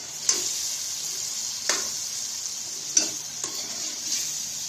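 Chopped capsicum and green chillies being stirred into frying masala in a metal pot with a metal spatula. The frying sizzles steadily, and the spatula clanks against the pot about four times.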